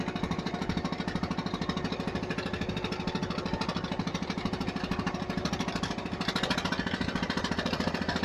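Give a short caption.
A small wooden boat's engine running steadily close by, a fast hammering chug.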